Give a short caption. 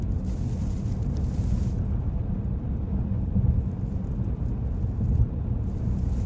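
Road and wind noise inside a Tesla Model X driving on a highway through a sandstorm: a steady low rumble with hiss that swells and fades.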